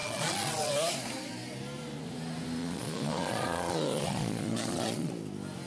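Dirt bike engines revving hard on a motocross track, the pitch climbing and dropping sharply as the riders work the throttle over the jumps, with the strongest swings about halfway through.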